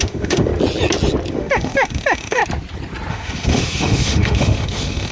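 Hooked mahi-mahi splashing at the surface beside the boat, with wind on the microphone. A few short falling cries come about one and a half seconds in.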